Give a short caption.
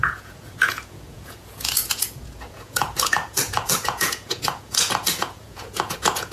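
Bursts of rapid clicking and tapping from hands handling a small white plastic cosmetic jar close to the microphone.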